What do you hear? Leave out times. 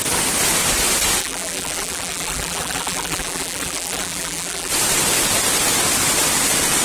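Steady hiss of falling water with a few faint ticks.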